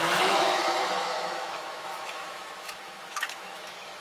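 A vehicle passing by: a rushing sound with a low hum swells to its loudest about half a second in and fades away over the next two seconds. A few light clicks follow near the end.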